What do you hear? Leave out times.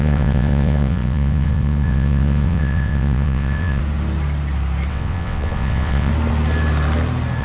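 Heavy diesel earthmoving machinery running.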